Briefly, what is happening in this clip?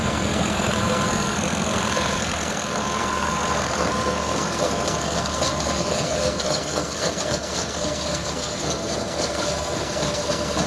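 Massey Ferguson 385 tractor's four-cylinder diesel engine running steadily under load, driving a PTO-powered threshing machine as crop is fed into it.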